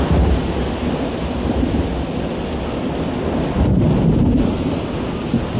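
Storm wind and heavy rain, a continuous low rumble with a hiss of rain above it, rising to a louder gust about four seconds in.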